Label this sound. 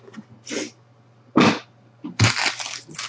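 plastic wrapper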